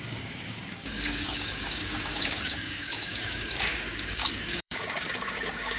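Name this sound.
water tap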